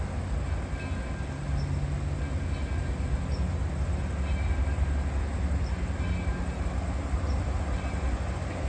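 Arcade & Attica steam locomotive No. 18 heard from a distance, a low steady rumble.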